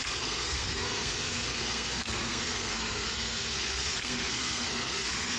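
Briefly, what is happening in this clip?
Electric commuter train passing close by.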